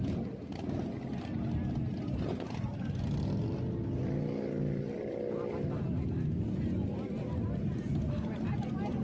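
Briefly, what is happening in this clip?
Big custom motorcycle engines running loudly at idle and being revved up and down several times, with people talking in the crowd around them.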